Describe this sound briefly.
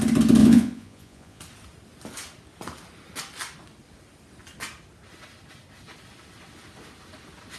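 A paintbrush being cleaned: a sharp click.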